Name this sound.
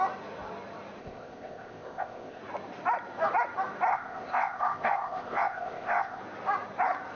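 dog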